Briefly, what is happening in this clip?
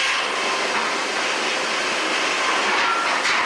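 Sawmill circular head saw and log carriage running, the saw cutting a log. A loud, continuous machine din with a steady whine.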